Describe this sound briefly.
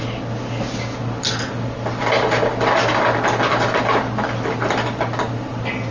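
Coloring tools being handled and worked on paper: scattered light clicks.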